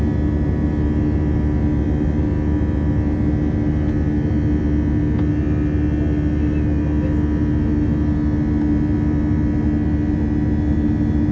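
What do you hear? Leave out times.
Airbus A321's CFM56 turbofan engines at climb thrust just after takeoff, heard from inside the cabin over the wing. It is a loud, steady drone with a strong held low hum and a fainter high whine.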